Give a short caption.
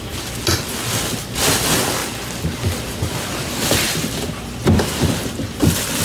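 Plastic packaging bag rustling and crinkling as it is pulled off a mini countertop dishwasher, with a few light knocks from handling the unit.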